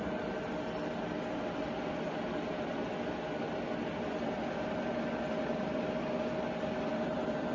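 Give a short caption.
Sachman bed milling machine running with its table traversing lengthwise at feed rate: a steady mechanical hum from the feed drive.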